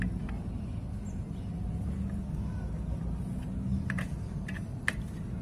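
Light, sharp metallic clicks of a socket tool on the clutch spring bolts of a Honda EX5 Dream. There are a couple about a quarter second in and a cluster from about four seconds on, over a steady low background hum.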